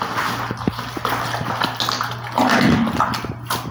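A bare hand mixing plaster of Paris powder into water in a plastic bucket: irregular wet knocks, slaps and squelches, louder about two and a half seconds in, over a steady low hum.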